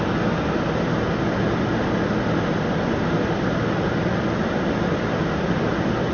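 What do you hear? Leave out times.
Steady mechanical hum inside the closed cabin of a Kombi minibus.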